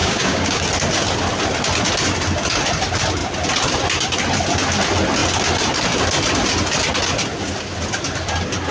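Domestic pigeons in a loft cooing, with repeated short flurries of wing flapping as the birds move about and are handled.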